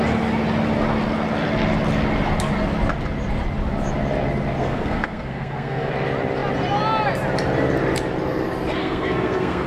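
Indistinct shouts and voices of players and spectators at an outdoor soccer match, over a steady low hum.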